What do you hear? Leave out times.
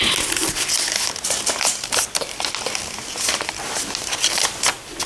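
A sheet of paper being folded and creased by hand: irregular crinkling with sharp little crackles and snaps as the folds are pressed down.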